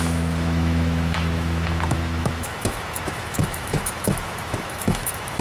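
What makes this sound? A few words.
footsteps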